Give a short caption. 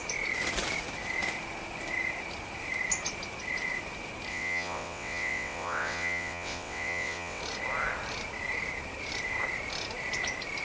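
Pond night chorus: crickets chirping in a steady rhythmic pulse.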